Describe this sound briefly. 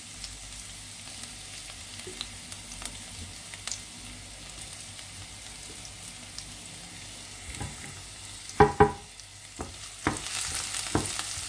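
Chopped garlic sizzling in oil in a stainless steel frying pan, stirred with a wooden spoon, with scattered clicks of the spoon against the pan.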